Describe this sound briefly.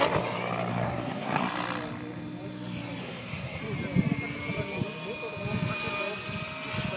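Electric Henseleit TDR radio-controlled helicopter flying 3D aerobatics: its motor and rotor blades whine, rising and falling in pitch with the manoeuvres, with loud swells of blade noise.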